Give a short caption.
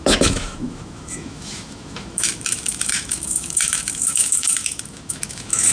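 Fennel and mustard seeds crushed in a stone mortar with a pestle.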